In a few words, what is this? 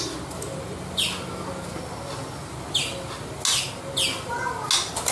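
shama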